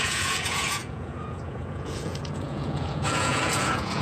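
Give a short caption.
1989 Honda Civic wagon driving slowly past, with two rushes of hiss, the first starting suddenly.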